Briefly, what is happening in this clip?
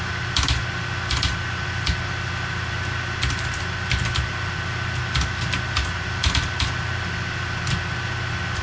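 Computer keyboard typing: irregular clusters of keystroke clicks with short pauses between them, over a faint steady hum.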